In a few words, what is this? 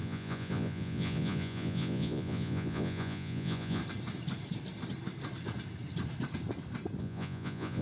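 passenger train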